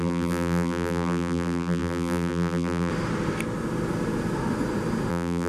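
Steady rumble and hum of a subway station, with a low hum that fades out about two and a half seconds in.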